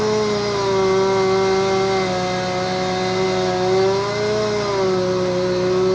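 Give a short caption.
A small engine running continuously, its pitch wavering and dropping sharply several times before picking back up.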